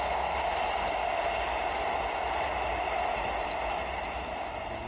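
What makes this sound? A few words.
train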